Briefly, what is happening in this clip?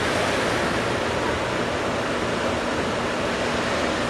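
Ocean surf: waves breaking and washing in a steady rushing roar.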